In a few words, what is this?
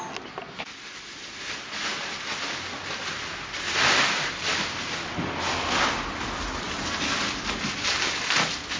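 plastic bag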